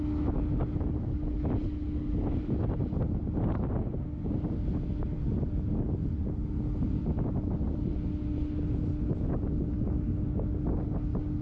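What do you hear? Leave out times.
The ro-ro ferry MV Earl Thorfinn's engines run with a steady hum as she manoeuvres in to berth. Heavy wind buffets the microphone over it.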